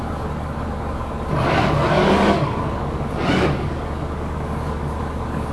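The Cutwater 30's single inboard engine idling at the dock, a steady low hum heard from inside the cabin. Two louder surges of noise come over it, one about one and a half seconds in lasting about a second, and a short one about three and a half seconds in.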